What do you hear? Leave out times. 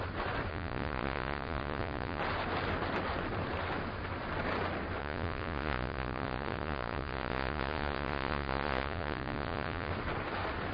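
Wind buffeting the microphone.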